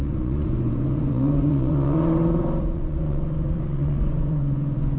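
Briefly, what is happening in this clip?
2016 Shelby GT350's 5.2-litre flat-plane-crank V8, with long-tube headers and a straight-piped exhaust, running under way.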